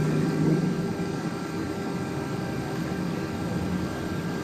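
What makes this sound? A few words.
otter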